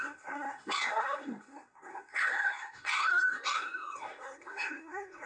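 A litter of young Continental Bulldog puppies squeaking, whining and yelping, many short high cries overlapping. A few louder yelps come about half a second in and around the middle.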